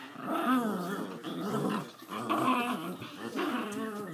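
Collie puppy and chihuahua play-growling while they pull against each other on a rope toy in a tug of war. The growls come in wavering, uneven runs with short breaks.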